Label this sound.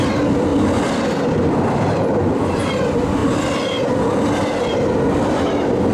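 freight train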